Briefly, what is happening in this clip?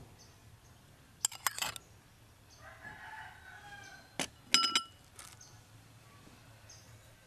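Metal spoon clinking sharply against a small ceramic bowl again and again as sauce and sugar are scraped out of it into a mixing bowl.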